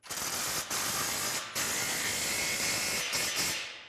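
Cordless impact wrench with a 15 mm socket running in a continuous rattle, tightening an exhaust pipe clamp bolt. It starts a moment in, breaks off briefly a few times and trails off near the end.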